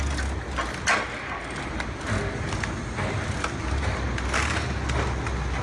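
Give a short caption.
Clicks and knocks of a metal lever tool being worked against wooden glass crates, over a steady low rumble.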